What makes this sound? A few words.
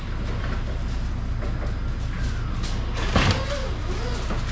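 pallet unloading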